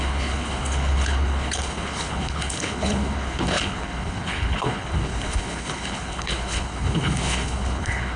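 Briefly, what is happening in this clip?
Soft clay slime being kneaded and pressed by hand on a table, giving scattered small clicks and squishes.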